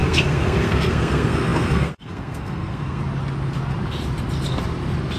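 Steady outdoor background rumble with a low hum, in the manner of distant traffic, broken by a sudden dropout for an instant about two seconds in.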